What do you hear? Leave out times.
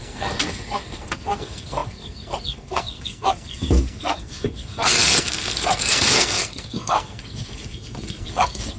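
Chickens clucking and peeping, with a few sharp knocks and short noisy bursts of rustling or wing-flapping.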